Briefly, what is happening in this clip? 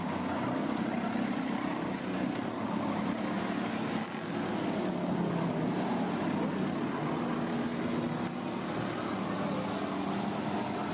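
Dirt-track race cars' engines running at speed around the oval, a loud steady drone whose pitch wavers as the cars go through the turns.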